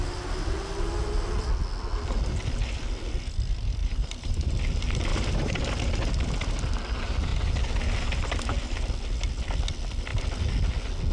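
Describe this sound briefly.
Wind buffeting the microphone over the tyres of a Yeti SB6 mountain bike running fast on a dirt trail.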